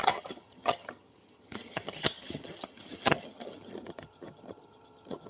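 A paper instruction leaflet being handled close to the microphone, rustling, with a few sharp taps and clicks scattered through.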